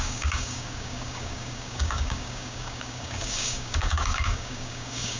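Computer keyboard typing in three short bursts of quick key clicks, the busiest about four seconds in, over a faint steady low hum.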